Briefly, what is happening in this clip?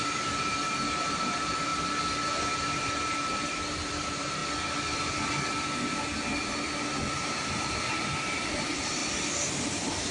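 Automatic train-washing plant running: motor-driven rotary brushes scrubbing a passenger coach's side under spraying water, a steady rush of water and machinery.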